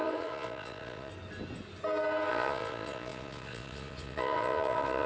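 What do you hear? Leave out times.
Diesel passenger locomotive's multi-note horn sounding a long run of about nine blasts, mostly long with a few short, as a train approaches a grade crossing.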